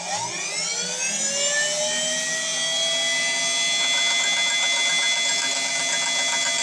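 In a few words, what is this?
rotary tool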